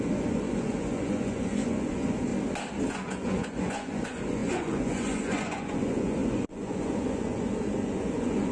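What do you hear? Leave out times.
Steady loud noise of the stove's fire burning under a large aluminium biryani pot. A cluster of light metal clicks comes late on, from the ladle and the pot's lid.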